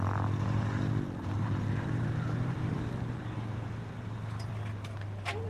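Biplane's piston engine and propeller running steadily close by, a low drone, with a second engine tone wavering in pitch through the middle. A few sharp clicks near the end.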